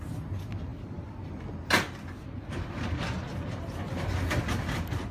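Wuppertal Schwebebahn suspension railway car with a steady low rumble, a single sharp bang about one and a half seconds in, then a rattling clatter that grows louder before easing off near the end.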